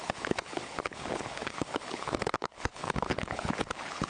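Heavy rain pouring down in a tropical storm's outer rain band, a dense steady wash with many sharp drop hits close to the microphone. It briefly eases about two and a half seconds in.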